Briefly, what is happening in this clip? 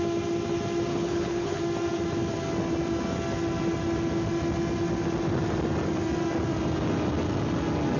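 Quadcopter's electric motors and propellers whining steadily over rushing prop wash, heard up close from a phone hung beneath the drone. The drone is laden with the heavy phone and holder.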